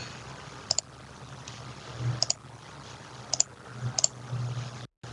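Computer mouse clicking: four quick double clicks about a second apart, over a faint low hum.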